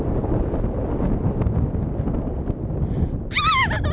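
Wind rushing over the camera microphone during a tandem paraglider flight, steady and loud. Near the end the passenger lets out a short, high, wavering squeal.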